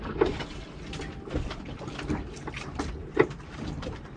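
Irregular clicks, knocks and clatter of things being handled and moved about, with one louder knock about three and a half seconds in.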